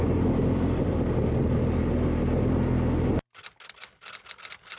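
Steady, loud engine rumble, as heard riding in a motor vehicle, cut off abruptly about three and a half seconds in. A quick, irregular run of light clicks or taps follows.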